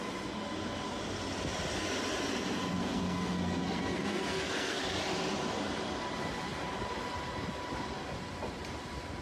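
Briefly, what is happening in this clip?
A Class 230 diesel-electric multiple unit passing close by.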